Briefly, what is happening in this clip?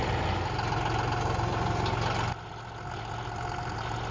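Diesel engine of a John Deere utility tractor running steadily while its front loader lifts a log.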